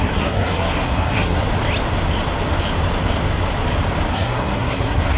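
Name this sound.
diesel engine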